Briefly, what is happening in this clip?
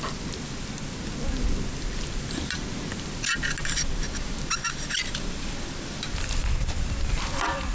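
Utensil clinking and scraping against a metal plate and pan as the cooked beef is served and pulled apart, in two bunches of short clicks.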